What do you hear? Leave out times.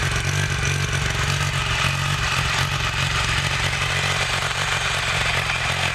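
Sachs KM3 single-rotor Wankel engine running loudly.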